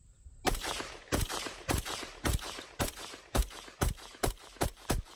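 AR-15 pistol with a 10.5-inch barrel in 5.56 NATO firing ten semi-automatic shots, about two a second and coming slightly faster toward the end, emptying a 10-round magazine.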